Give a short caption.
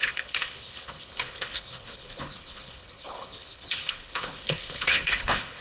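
Bamboo poles knocking and clacking as they are handled and set into a fence.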